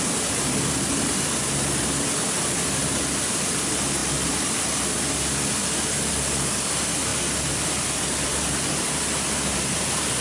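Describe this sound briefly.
Machinery of a plastic film recycling extrusion and pelletizing line running steadily: a loud, even rushing noise over a few low steady hum tones.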